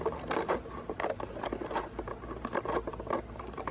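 Handling noise: irregular sharp clicks and crinkles from a plastic bottle and a thin wooden stick worked by hand against a cardboard box, the sharpest click just over half a second in.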